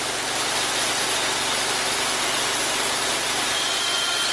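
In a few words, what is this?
sawmill engine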